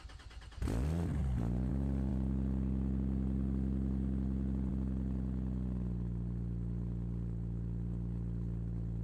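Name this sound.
car engine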